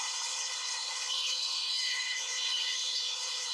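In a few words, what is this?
trim router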